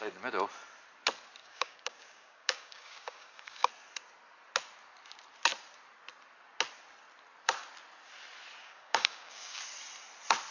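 Small hatchet chopping a fallen branch into short lengths for firewood: a string of sharp wooden strikes at an uneven pace, about one to two a second.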